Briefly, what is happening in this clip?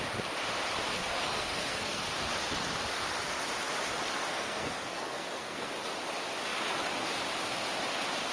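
Sea surf: small waves breaking and foaming through the shallows, a steady rushing wash of water that swells a little now and then.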